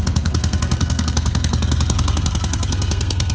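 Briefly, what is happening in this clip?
V-twin motorcycle engine idling, a steady stream of rapid, even exhaust pulses with no revving.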